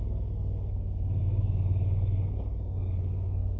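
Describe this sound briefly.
Honda NC750X motorcycle's parallel-twin engine running steadily, its sound swelling slightly a couple of times.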